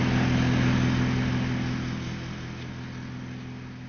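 A steady low mechanical hum of a few even tones, slowly fading.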